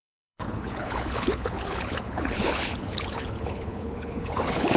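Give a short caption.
Strong wind buffeting the microphone over choppy sea water splashing and slapping around a kayak, with a few sharper splashes.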